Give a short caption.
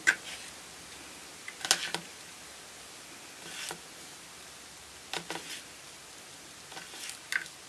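Sparse small clicks, taps and light rustling from hands working a miniature model tree into a plastic tub of foam flock.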